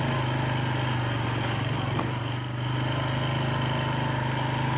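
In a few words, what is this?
ATV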